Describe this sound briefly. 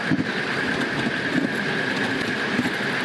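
Miniature railway locomotive running along a raised track, with a steady high whine and wheels clicking irregularly over the rail joints.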